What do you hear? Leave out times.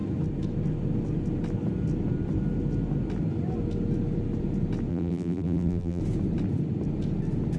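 Steady in-flight drone inside the cabin of an Airbus A320-family airliner: jet engine and airflow noise heard at a window seat.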